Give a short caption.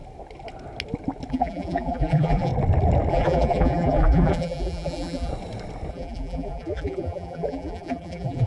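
Underwater sound heard through a GoPro's waterproof housing.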